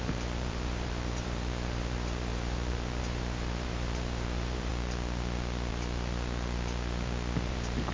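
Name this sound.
clock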